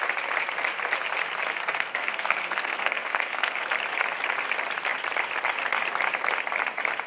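Crowd applauding, with the band members joining in: dense, sustained clapping at a steady level.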